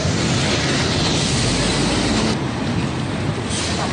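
City bus passing close by, its engine rumble and road noise loud over general traffic. The noise eases a little about two and a half seconds in.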